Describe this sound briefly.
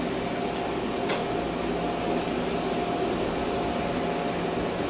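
Seoul Metro Line 3 old 3000-series GEC chopper-controlled electric train running, heard from inside the car. Its steady chopper whine sits over the rumble of the wheels.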